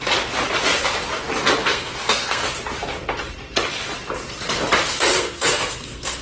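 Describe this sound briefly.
Irregular rustling and handling noises as things are moved about at a desk, with a few louder knocks.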